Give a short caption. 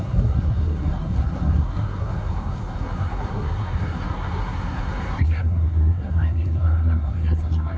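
Road noise inside a moving car's cabin: a steady low rumble of tyres and engine at highway speed.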